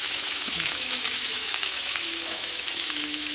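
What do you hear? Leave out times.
Bone-in chops sizzling on a hot electric contact grill: a steady frying hiss with fine crackling.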